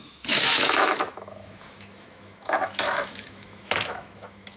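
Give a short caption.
Small die-cast toy cars pushed and rolled across a wooden surface.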